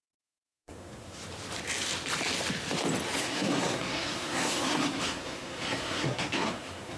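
Dead silence for about a second, then quiet room tone with a series of soft, irregular thuds and rustles, the strongest about two and a half seconds in.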